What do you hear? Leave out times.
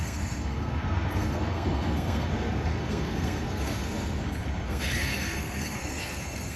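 Freight cars rolling past on a curve: a steady low rumble of steel wheels on rail.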